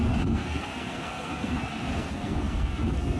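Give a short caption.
Mitsubishi truck's diesel engine running low as the truck rolls slowly off a ferry's bow ramp onto the steel dock ramp, with a rail-like rumble and clatter from the steel under its wheels.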